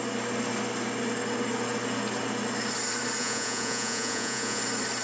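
Clausing metal lathe running steadily while its tool cuts a small chamfer on a cast iron backing plate. A high whine grows louder about two and a half seconds in.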